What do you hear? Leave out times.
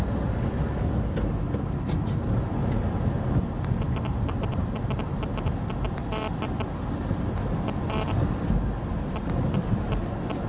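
A car pulling away and driving on.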